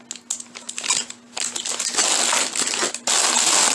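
Plastic packaging crinkling as it is handled: a few light rustles at first, then continuous crinkling from about halfway through, louder near the end.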